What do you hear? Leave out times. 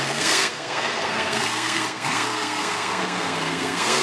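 Monster truck engine running loud and steady, its revs climbing in several quick sweeps, under a constant wash of arena noise.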